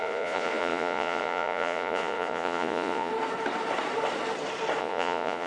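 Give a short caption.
Kintetsu electric train moving through the station.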